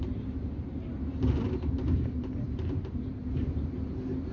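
City bus engine and road noise heard from inside the moving bus: a steady low drone with a constant hum, swelling slightly about one and a half seconds in.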